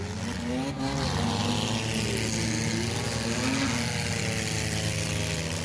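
Engines of several bump-and-run race cars running hard on a dirt track, their pitch rising and falling as the drivers accelerate and ease off, over a steadier engine note.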